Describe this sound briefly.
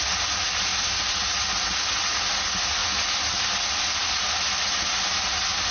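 Chopped onions and tomatoes sizzling in hot oil in an aluminium pot.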